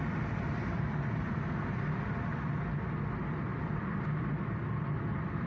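Steady running noise of a moving car, heard from inside the cabin: engine and road rumble with no breaks.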